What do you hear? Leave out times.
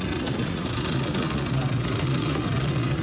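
Steady low mechanical hum of the cable lift's motor as it lowers the open gondola down the volcano's shaft.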